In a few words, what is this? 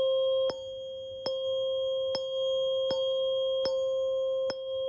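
gong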